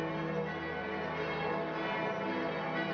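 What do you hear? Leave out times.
Frankfurt's Großes Stadtgeläut (Great City Peal): many large church bells, the Kaiserdom's among them, ringing together in a dense, unbroken wash of overlapping tones.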